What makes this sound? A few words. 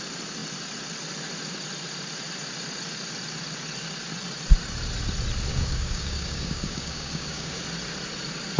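diesel engine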